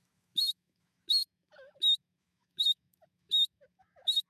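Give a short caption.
Grey francolin (Dakhni teetar) calling: four loud, ringing notes in quick succession.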